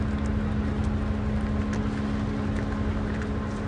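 A stationary car's engine idling with a steady hum, while bison hooves give scattered light clicks on the asphalt road as the animals walk past.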